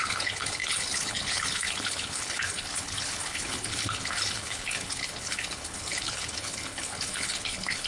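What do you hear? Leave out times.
Bread rolls deep-frying in hot ghee in a kadhai: a steady sizzle with many small crackles and pops.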